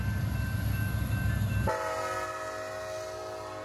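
Diesel freight locomotives rumbling past close by. About two seconds in, the lead locomotive's air horn sounds a held chord, which cuts off at the end.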